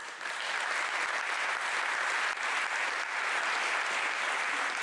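Audience applauding, a dense clapping that starts suddenly and dies away near the end.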